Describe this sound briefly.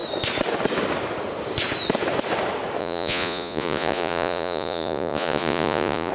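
Fireworks going off: dense, continuous crackling with many sharp bangs, and several high whistles that each fall slightly in pitch.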